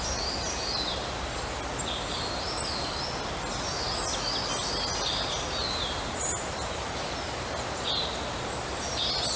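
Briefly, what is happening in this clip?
Small songbirds calling over and over: a dense run of short, high calls throughout, over a steady background hiss.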